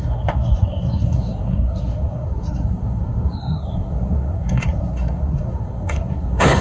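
Cox .049 glow engine being hand-flipped for a start: a few faint clicks as the propeller is flicked, then near the end one short, loud burst as the engine fires for a moment and dies without catching. Birds chirp faintly in the background.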